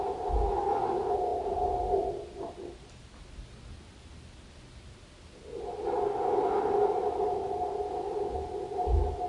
Sound effects > Human sounds and actions
Whistling wind
You likely will need to turn the volume up by 12 decibels to hear it. The soft whistle happens twice, produced by mouth. It can be used for wind, flying, subtle effects and more.
blow, blowing, howl, soft, windy